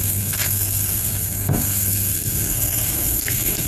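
Beef burger patties sizzling steadily on the grates of a gas grill, with a few sharp light knocks.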